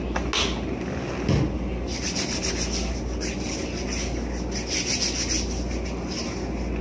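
Hands rubbing together briskly, a quick back-and-forth hiss lasting a few seconds, after a sharp plastic click about half a second in and a knock about one and a half seconds in as the bottle is handled.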